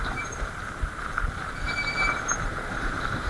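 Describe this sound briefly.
Sondors electric fat bike rolling over packed snow and ice: a steady rumble and crunch from the tyres.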